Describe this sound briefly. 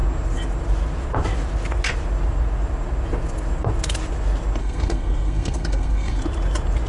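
Eggs cracked against a glass mixing bowl and beaten with a whisk into fried potato cubes: scattered sharp taps and clinks on the glass.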